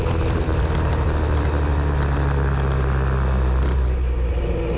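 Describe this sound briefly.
Dirt Bug minibike's 212 cc Hemi single-cylinder engine, with an open pipe and the governor removed, running hard at speed.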